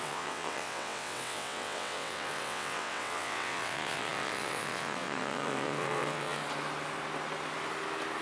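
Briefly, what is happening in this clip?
Road traffic passing, with one vehicle's engine rising in pitch as it accelerates.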